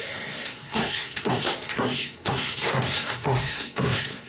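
A stiff hand brush rubbed over a self-adhesive marble-print sheet in quick, repeated scrubbing strokes, about two a second, pressing the sheet flat onto the kitchen slab.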